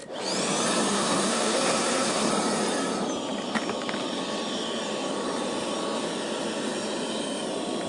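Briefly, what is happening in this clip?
Battery-powered electric fan of a Black Diamond JetForce avalanche airbag pack running.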